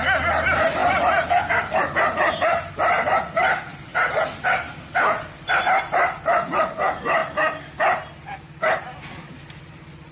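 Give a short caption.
Two Kombai dogs barking at a gate in rapid strings of barks.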